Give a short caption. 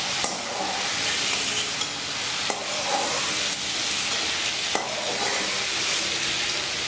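Hot mustard oil sizzling steadily in a steel kadai, with a metal spatula scraping and clicking against the pan as fried prawns are scooped out.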